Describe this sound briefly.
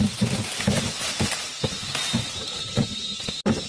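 Dried corn ears being tossed into woven baskets and onto a pile of cobs.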